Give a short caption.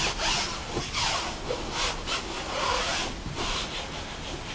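Hands rubbing and smoothing fabric down onto a seat board in repeated swishing strokes, pressing the freshly spray-glued fabric flat to work out air bubbles.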